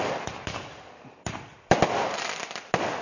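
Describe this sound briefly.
Aerial fireworks going off in quick succession.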